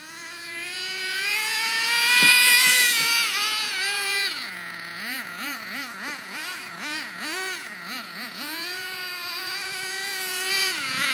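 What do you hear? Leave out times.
Nitro engine of a Redcat Aftershock 3.5 RC buggy, revving hard, its high whine rising and falling over and over with the throttle.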